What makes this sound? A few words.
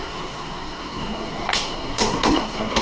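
plastic bottle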